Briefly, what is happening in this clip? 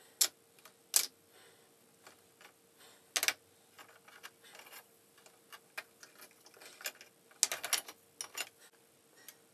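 Scattered light clicks and taps of wooden strips and small tools being handled against a wooden model ship's hull.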